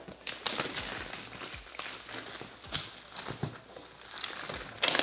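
Clear plastic shrink wrap being torn and peeled off a cardboard box, crinkling and crackling steadily, with a louder burst of crinkling near the end.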